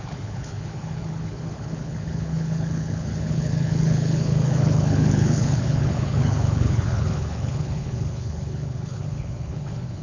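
A motor vehicle's engine humming as it passes, growing louder to a peak about halfway through and then fading.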